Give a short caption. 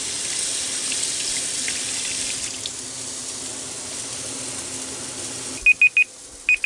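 Steaks sizzling in a cast-iron skillet, with a low steady hum underneath.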